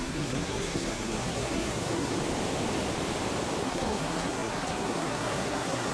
坂里沙灘, Beigan Township - Sound of the waves
Sound of the waves, In the beach, Windy
Zoom H6 XY
福建省, Mainland - Taiwan Border, 13 October 2014